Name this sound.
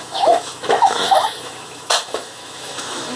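toy handling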